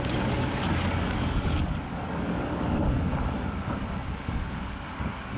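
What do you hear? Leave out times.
Caterpillar 304E2 CR mini excavator's diesel engine running steadily while the boom and bucket are worked, with wind buffeting the microphone.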